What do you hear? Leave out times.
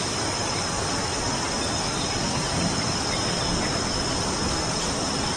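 Steady, high-pitched insect chorus, with a few faint short chirps scattered through it.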